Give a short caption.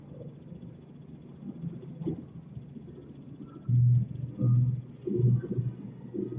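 A steady high cricket trill.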